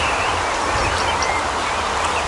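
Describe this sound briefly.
Mute swan cygnets peeping.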